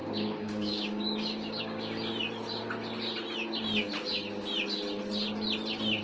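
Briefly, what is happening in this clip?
Young chickens peeping and chirping on the roost.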